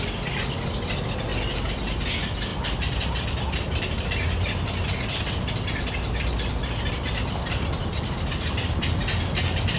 大安森林公園, 大安區 Taipei City - Bird calls
Bird calls, in the Park, Traffic noise, Ecological pool
Zoom H2n MS+XY
Taipei City, Taiwan